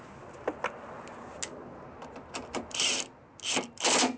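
A few sharp plastic clicks and knocks as a car headlight assembly is pressed into its mounts, then a cordless power driver run in three short bursts near the end, the last the loudest, spinning a socket onto a headlight retaining bolt.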